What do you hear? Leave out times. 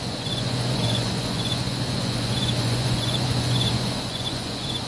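Crickets chirping at night.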